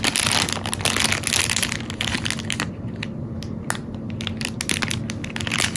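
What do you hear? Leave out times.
Thin clear plastic packaging bag crinkling as it is handled and opened to take out a card of earrings.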